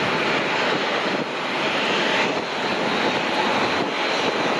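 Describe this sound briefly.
Jet airliner engines running as the aircraft passes.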